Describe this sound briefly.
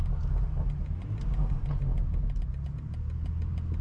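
BMW M340i's B58 turbocharged straight-six, on a stage 2 tune with a catless downpipe, running steadily at low speed with a deep drone.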